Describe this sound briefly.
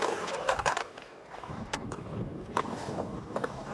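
Skateboard wheels rolling and carving on a concrete bowl, a continuous rolling rumble with repeated sharp knocks and clacks from the board and trucks.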